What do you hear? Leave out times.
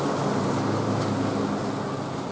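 Highway traffic: buses and trucks passing one after another, engine and tyre noise swelling and fading in several waves.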